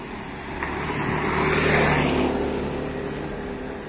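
A motor vehicle passing by on the road: engine and tyre noise rise to a peak about one and a half seconds in and then fade.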